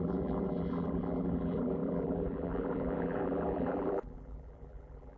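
F-35 fighter jet flying overhead: a loud, steady jet engine roar that cuts off suddenly about four seconds in, leaving a much quieter, distant rumble.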